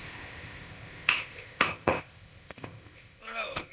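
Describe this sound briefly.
About half a dozen sharp, irregularly spaced taps of a hammer on a carving chisel cutting into wood.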